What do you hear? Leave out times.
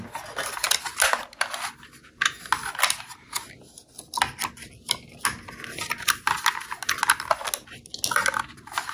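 Close handling of a Kodak S10 plastic 35mm film camera: film and plastic parts rustling and scraping under the fingers, with many scattered sharp clicks.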